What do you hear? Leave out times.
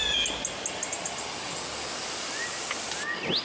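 Songbirds singing and chirping in the woods at the field edge: short high chirps and warbled notes.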